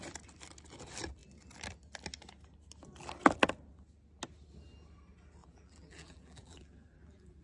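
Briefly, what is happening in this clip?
Parle-G glucose biscuits being bitten and chewed close to the microphone: a string of short, dry crunches.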